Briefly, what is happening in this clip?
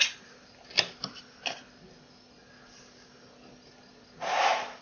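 Hands handling paper pattern pieces and cut leather on a glass board.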